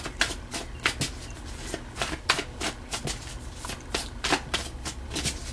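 A deck of tarot cards being shuffled by hand: packets of cards dropping from one hand onto the deck in the other, making sharp irregular slaps and flicks at about three a second.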